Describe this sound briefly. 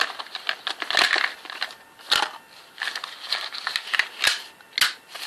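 Hard plastic coin capsules holding one-ounce gold Krugerrands clicking and clacking against each other as they are handled, with cloth rustling.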